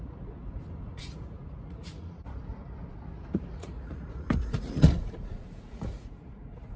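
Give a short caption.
Sharp thumps and knocks from a car's folding rear seat and doors being handled: four loud ones spread across the stretch, with smaller clicks between, over a low steady hum.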